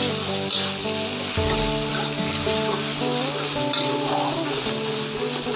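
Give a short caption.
Chopped spices sizzling in hot oil in a metal wok and being stirred with a metal spatula.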